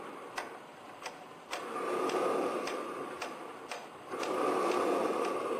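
Hand pump on the pressurised paraffin burner tank that heats the hot bulb of a Hornsby hot bulb engine being worked, building pressure to vaporise the fuel. Repeated sharp ticks come through, with a rushing noise that swells for a couple of seconds at a time and then drops away.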